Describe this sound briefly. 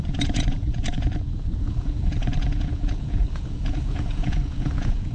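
Off-road motorcycle engine running steadily while riding along a rough single-track trail, with wind rumble on the microphone and scattered knocks and rattles from the bike over rocks and roots.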